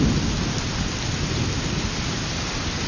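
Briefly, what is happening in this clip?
Heavy rain falling steadily on paving and trees, a dense even hiss.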